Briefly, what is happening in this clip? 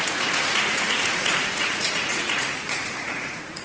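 Audience applauding.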